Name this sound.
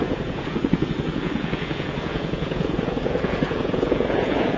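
helicopter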